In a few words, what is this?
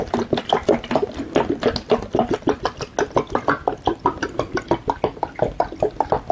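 liquid pouring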